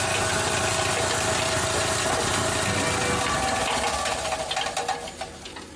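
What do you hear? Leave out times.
A 7.5 hp scissor-cut plastic granulator running and chopping plastic into regrind: a steady, loud mechanical din full of cracks and clicks.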